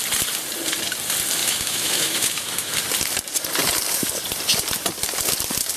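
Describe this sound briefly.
Dry reeds rustling and crackling as someone pushes through a reed bed.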